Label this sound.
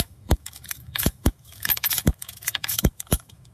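revolver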